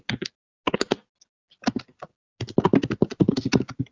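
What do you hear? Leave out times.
Typing on a computer keyboard.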